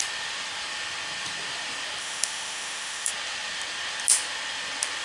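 K'nex plastic rods and connectors being snapped together by hand: five short, sharp clicks spread unevenly, the loudest about two-thirds of the way through.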